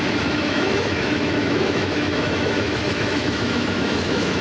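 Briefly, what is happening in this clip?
Freight train of covered hopper cars rolling steadily past, steel wheels running on the rails in a continuous loud rumble.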